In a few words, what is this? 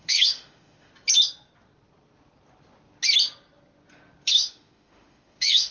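lovebird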